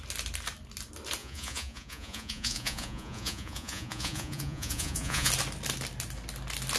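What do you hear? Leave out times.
Crinkly packaging rustling and crackling as it is handled, with many small irregular clicks.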